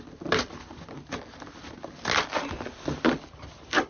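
Cardboard mailing box being pulled and torn open by hand: about four short tearing sounds, the loudest a little past halfway.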